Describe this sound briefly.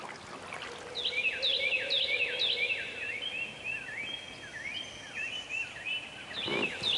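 Rustling and knocking of gear and a canoe being boarded in the dark, with water trickling.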